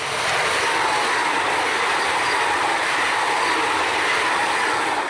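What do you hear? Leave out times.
An electric passenger train passing at speed.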